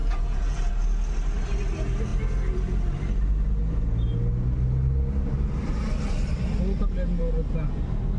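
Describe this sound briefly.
Car cabin noise while driving.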